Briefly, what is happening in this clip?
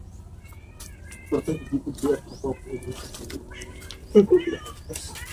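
A cat meowing in a series of calls.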